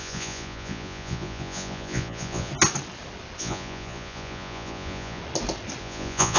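A handful of faint, scattered clicks from a computer keyboard and mouse, the sharpest about two and a half seconds in, over near-silent room tone.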